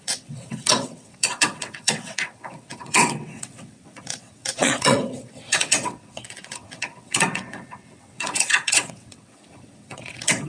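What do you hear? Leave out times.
Irregular metallic clicks and knocks, some in quick little clusters, from hand tools and parts being worked on a rear disc brake caliper and its mounting bracket.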